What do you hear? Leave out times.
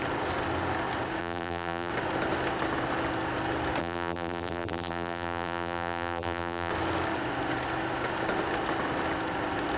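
Reel-to-reel film projector running: a steady mechanical whir with a faint hum and scattered small clicks.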